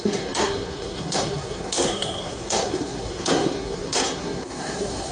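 Hammer blows on the steel of a rail joint during thermite welding work, a steady series of sharp metallic strikes about three every two seconds. Some strikes ring briefly, and the series stops a little after three and a half seconds in.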